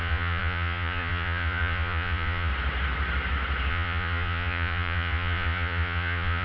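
Amtrak GE P42DC diesel locomotive idling while stopped: a steady hiss over a low rumble, with a faint steady whine.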